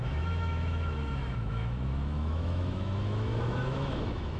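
Kawasaki ZX-6R's inline-four engine pulling away from a stop, its note climbing as the bike gathers speed from about halfway through.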